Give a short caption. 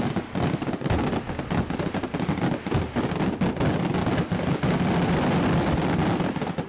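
Aerial fireworks at the finale of a closing display.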